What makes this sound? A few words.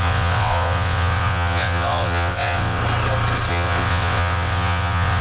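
UTV engine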